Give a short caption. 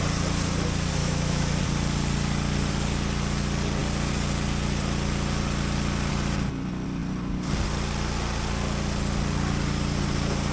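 Pressure washer running steadily while water sprays from the wand.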